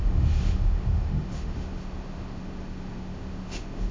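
A few faint, sparse clicks from a computer mouse being used to scroll and point, about half a second in, at about one and a half seconds and near the end, over a low steady hum.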